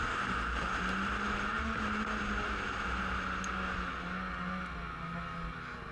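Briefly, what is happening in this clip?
Snowmobile engine running under varying throttle.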